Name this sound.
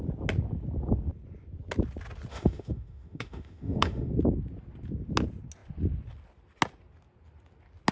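catcher's mitt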